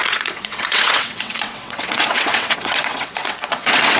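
Plastic MRE drink pouch crinkling as its zipper is pressed shut. About three and a half seconds in, a sudden dense, steady rustle starts as the pouch is shaken hard to mix the strawberry shake powder with water.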